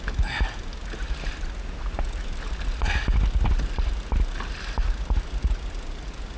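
Small waves slapping and knocking against a plastic kayak hull at irregular intervals, thickest in the middle, over a steady low rumble of wind on the camera microphone.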